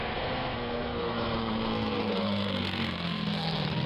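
Racing motorcycle engine approaching along the straight, its engine note growing louder and stronger through the second half.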